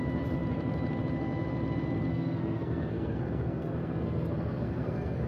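A steady mechanical drone with strong low hum, carrying a faint high whine that holds one pitch and then slides downward from about halfway through.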